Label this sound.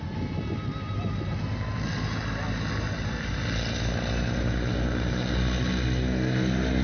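airplane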